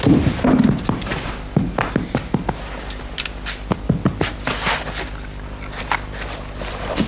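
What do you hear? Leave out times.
Irregular knocks, clicks and short scraping hisses of hands digging and scraping in sand.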